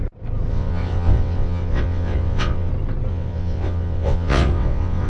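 Holden ute engine idling steadily while a trailer is hitched to it, with a few sharp metal clanks from the trailer coupling and jockey wheel being handled. The loudest clank comes about four and a half seconds in.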